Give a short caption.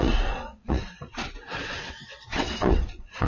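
Toilet rolls thrown one after another, landing with several separate dull thuds.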